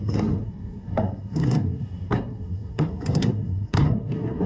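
A string of irregular knocks, clunks and scrapes as a cold-water supply hose is handled and fitted onto a washing machine's water inlet.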